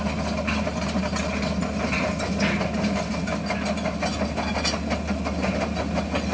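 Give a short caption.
JCB JS130 tracked excavator's diesel engine running under load while the machine travels on its steel tracks, with a steady drone and frequent clanks and short high squeaks from the tracks.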